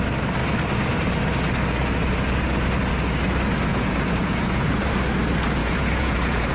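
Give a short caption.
Large diesel harvesting machinery running steadily under load, a continuous drone with a strong deep hum.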